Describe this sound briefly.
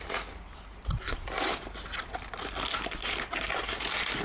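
A cardboard LEGO set box being opened: scattered clicks and scrapes as a knife cuts the tape seals.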